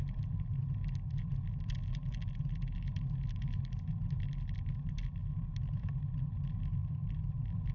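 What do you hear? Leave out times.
Wind and road rumble on a bicycle-mounted action camera at racing speed: a loud, steady low rush, with many scattered sharp clicks and rattles over the road surface.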